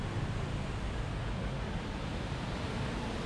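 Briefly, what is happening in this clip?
Steady road traffic noise, a continuous even rumble and hiss.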